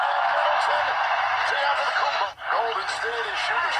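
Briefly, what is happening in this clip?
Basketball TV broadcast audio: commentators talking over steady arena crowd noise.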